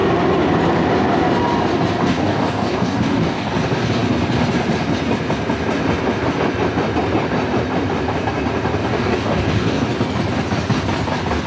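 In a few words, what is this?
diesel locomotive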